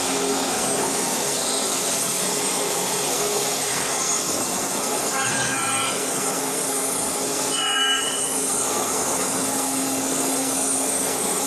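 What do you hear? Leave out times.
Aluminium-profile CNC drilling and milling machine running, its spindle giving a steady whine over a constant hiss.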